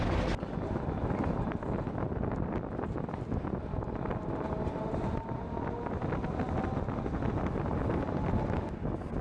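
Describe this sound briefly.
Historic tram running along its track, heard from on board: steady running noise of the car on the rails.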